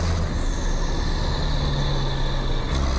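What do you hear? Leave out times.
Heavy diesel tractor engine sound running steadily under load.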